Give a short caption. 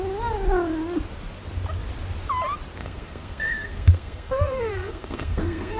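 Eight-day-old kittens mewing as they nurse: a string of short, high, wavering mews.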